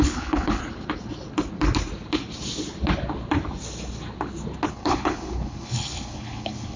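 Chalk writing on a blackboard: a string of irregular sharp taps as the chalk strikes the board, with short scratchy strokes between them.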